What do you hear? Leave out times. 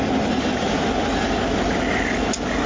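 EMD GP7 diesel-electric locomotive's 16-cylinder two-stroke diesel engine running as the unit moves through the yard.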